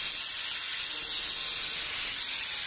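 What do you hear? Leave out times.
Angle grinder with an abrasive disc grinding along the edge of a porcelain tile to smooth it, a loud high hiss.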